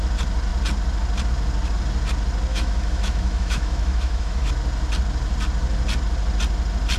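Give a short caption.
Mercedes G63's V8 idling steadily.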